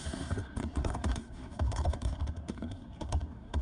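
Typing on a computer keyboard: an irregular run of key clicks with short pauses between bursts.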